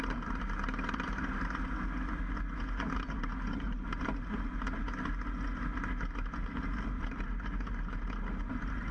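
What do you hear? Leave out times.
Ford F-150 prerunner driving over a rough dirt trail, heard from a camera mounted above the right front wheel: a steady, loud mix of engine, tyres on dirt and wind, with frequent small knocks.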